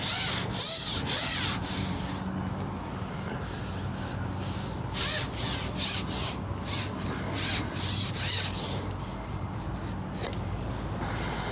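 Repeated rubbing swishes in irregular bursts as a fishing pole is handled while playing a hooked fish, with one sharp click near the end.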